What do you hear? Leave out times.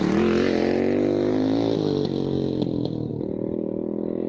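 1980 Honda XR500R's air-cooled single-cylinder four-stroke engine running steadily.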